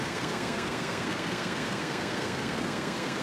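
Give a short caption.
A quiet background hush.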